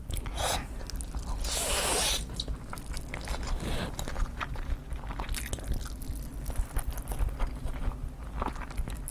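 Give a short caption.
A person biting into and chewing crunchy food: a steady run of crisp crunches and crackles, now and then broken by a longer, louder noise.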